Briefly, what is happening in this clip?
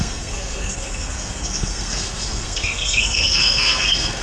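Songbirds singing and calling.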